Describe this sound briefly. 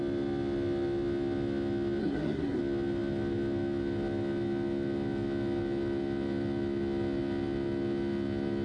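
Rolls-Royce RB211 turbofan on a Boeing 757-200 at climb power, heard from inside the cabin beside the engine. It makes a loud, steady drone of several held tones over a deep rumble.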